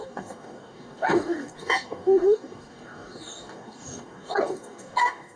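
Playful dog barks and yips from a Doberman and her 9-week-old puppies: about seven short, sharp calls in quick, irregular succession, with faint bird chirps in a lull about halfway through.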